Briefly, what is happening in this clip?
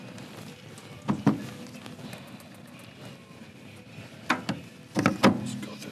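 Several sharp knocks and clunks of drink cans and a bottle being handled and set down around golf carts.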